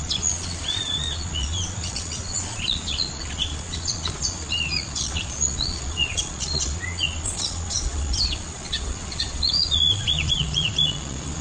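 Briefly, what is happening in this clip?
Small birds chirping and twittering in many short, quick calls over a low steady outdoor rumble.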